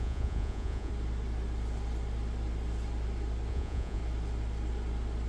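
Steady low background hum that holds at one level, with faint even hiss above it and no distinct events.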